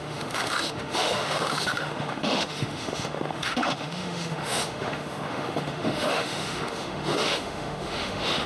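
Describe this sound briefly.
A pointed metal scribe scraping a line into the ice along a spirit level, in irregular short scratches and crunches. A low steady hum runs underneath.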